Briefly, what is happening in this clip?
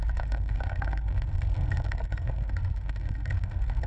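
Steady wind and road rumble on the microphone of a handlebar-mounted GoPro on a moving cyclocross bike, a dense low rumble with a hiss over it.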